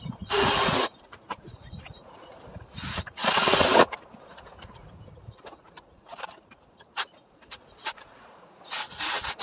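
Cordless drill driving screws into a wooden frame in short runs: one near the start, a longer, louder one about two and a half to three and a half seconds in, and two quick ones near the end. Small handling clicks come between the runs.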